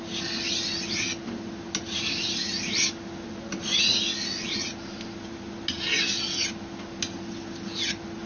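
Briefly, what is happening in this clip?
Back of a stainless high-carbon single-bevel knife being honed on a wet fine whetstone (Kuromaku 12000 grit).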